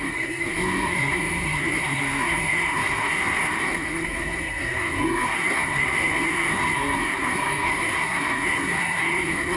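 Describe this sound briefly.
Jet sprint boat's racing engine running hard at speed, heard on board with a low rumble and rush.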